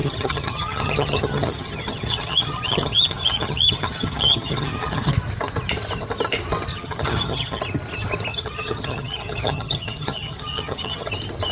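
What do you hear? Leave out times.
Ducklings peeping in runs of short, high, rising calls while they eat feed from a stainless steel bowl.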